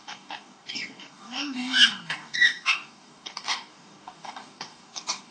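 Amazon parrot making a run of short, sharp chirps, clicks and squawks, loudest about one and a half seconds in.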